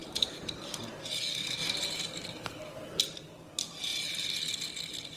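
A die-cast Hot Wheels car rolling across a granite countertop, its plastic wheels on steel axles giving a light rattling hiss that comes and goes in three stretches, with a few small clicks. The first roll is on wheels not yet sanded.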